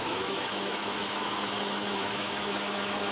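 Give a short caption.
Orpat 1600-watt steel-bush blender with a copper motor, rated 22,000 rpm, running steadily and grinding ginger with a little water into paste.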